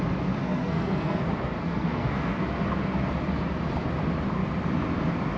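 Steady engine and road noise heard from inside a moving car's cabin.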